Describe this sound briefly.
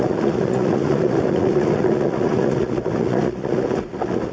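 Thunderstorm wind and heavy rain: a steady, loud rushing, with a steady low hum beneath it.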